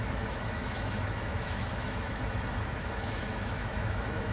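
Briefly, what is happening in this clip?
Pot of broth at a rolling boil on an electric stove, a steady rushing bubbling with scattered faint crackles, as pork bones are lowered into it.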